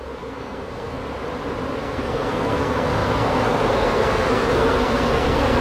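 Honey bees from an opened hive buzzing, a steady hum that grows louder through the first half and then holds.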